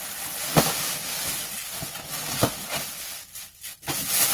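Crinkling and rustling of thin plastic bags being handled inside a cardboard shoe box, with two sharp taps about a second in and past two and a half seconds in; the crinkling is loudest near the end.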